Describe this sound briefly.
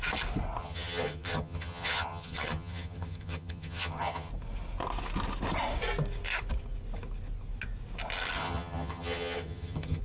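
Hand twisting a tight spin-on oil filter off a Polaris Ranger 800 EFI engine: rubbing and scraping against the filter canister and nearby parts, with scattered sharp clicks and knocks.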